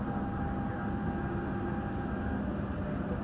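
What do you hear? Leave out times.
Metro train interior: a steady rumble and hum.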